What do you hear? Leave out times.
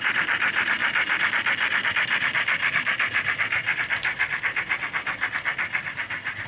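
DCC sound decoder running a GWR 42XX/52XX 2-8-0 tank engine steam sound file through a small tablet speaker in the model: rapid, even exhaust chuffs throughout.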